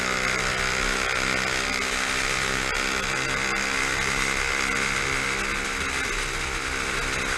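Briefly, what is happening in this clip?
Yamaha YZF-R125's single-cylinder four-stroke engine running at a steady cruise, heard with wind rush from the helmet-mounted camera.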